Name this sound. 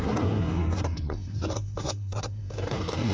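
knife chopping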